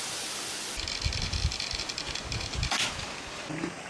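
A single sharp snap about three seconds in, from a homemade wooden crossbow being shot, over a steady high hiss and some low handling rumble.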